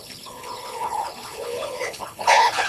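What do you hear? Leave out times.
Native chickens calling: hens clucking.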